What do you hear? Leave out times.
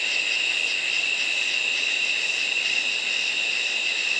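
Night chorus of katydids: a dense, high-pitched trilling that holds steady without a break, a strong even tone underneath with a faster pulsing layer above it.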